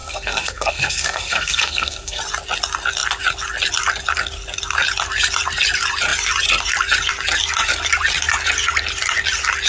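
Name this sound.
hand mixer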